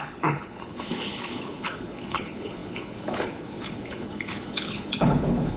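Close-miked chewing of buttered shrimp and lobster meat, with small wet mouth clicks. About five seconds in there is a louder, deeper thump.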